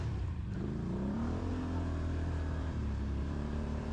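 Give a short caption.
Can-Am ATV engine revving up and down as it rides a rough dirt trail.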